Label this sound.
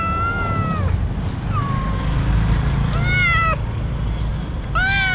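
cat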